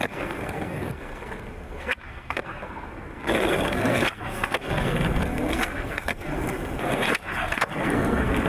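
Skateboard rolling on asphalt with a rough wheel noise, broken by several sharp clacks of the tail popping and the board landing as flip tricks are tried. The rolling grows louder a little past a third of the way in.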